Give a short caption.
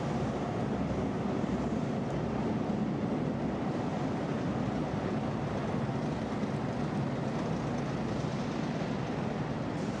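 An InterCity 125 HST running past along the platform, its Class 43 diesel power car rumbling by under the station roof.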